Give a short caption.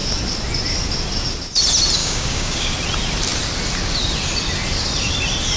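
Small woodland birds calling and singing.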